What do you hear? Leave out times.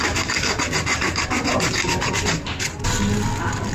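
Hand-twisted pepper mill grinding black pepper.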